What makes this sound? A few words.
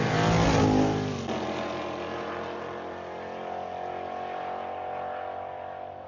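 race car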